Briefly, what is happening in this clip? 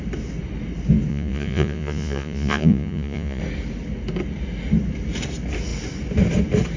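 Distant aerial fireworks shells bursting, heard as about half a dozen dull, low thumps at irregular intervals over a steady background hum.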